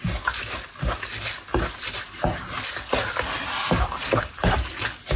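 Thick rice and tomato-vegetable filling being stirred in a pan, the stirring utensil scraping and knocking lightly against the pan at irregular moments.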